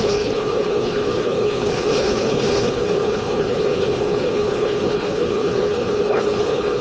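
Wilton belt grinder running with a steady hum while a steel fullering die blank is ground against the belt over the contact wheel, with a hiss of grinding in two stretches of about a second each near the start. A single sharp click about six seconds in.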